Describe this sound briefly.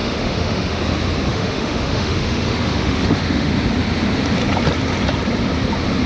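Steady rushing noise of wind and moving water around the kayak.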